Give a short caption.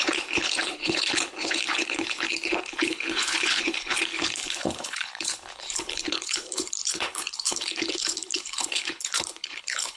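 Close-miked mouth sounds of a person eating Indomie Mi Goreng instant fried noodles.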